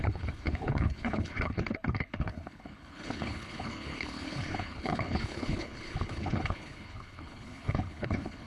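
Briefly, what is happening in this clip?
Husqvarna dirt bike engine running and changing pitch as it is ridden along a rough trail, with frequent knocks and rattles from the bike jolting over the ground.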